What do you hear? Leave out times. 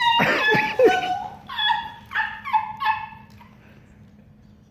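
A woman's high-pitched, squealing laughter.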